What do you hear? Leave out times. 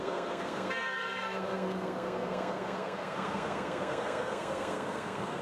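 Boeing 787 jet engines at takeoff thrust.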